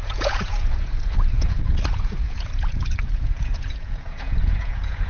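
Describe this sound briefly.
Hands splashing and groping through shallow, watery mud, with repeated short squelches, slaps and gurgles as fish are felt for and pulled out, over a steady low rumble.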